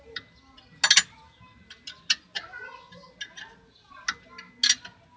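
Steel wrench clinking against a nut and bolt on a vehicle's lower suspension arm as it is worked. The clicks are sharp, metallic and irregular, loudest in a cluster about a second in and again near five seconds.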